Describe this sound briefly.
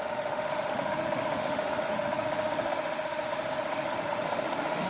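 Fire engines idling, under a steady, unbroken high tone.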